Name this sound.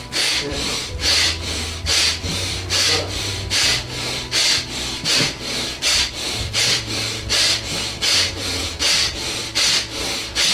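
breathing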